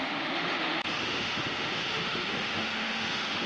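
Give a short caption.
Embraer E190-E2's Pratt & Whitney PW1900G geared turbofans running at low taxi power as the jet taxies by. The sound is a steady rush with several whining tones that slowly rise and shift.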